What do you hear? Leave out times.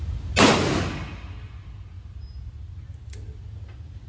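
Three shots from a Taurus Tracker .357 Magnum double-action revolver, each with a ringing echo.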